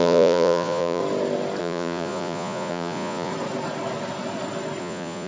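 A motor engine droning, swelling to its loudest about half a second in and then easing off, over a steady high-pitched whine.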